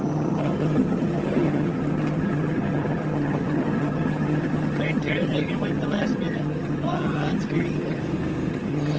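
Steady engine and road rumble inside a moving car. Short voice-like pitched sounds come in from about five seconds in.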